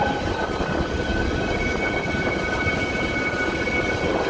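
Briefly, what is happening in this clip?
A vehicle running steadily: a low rumble with thin, steady high whining tones over it.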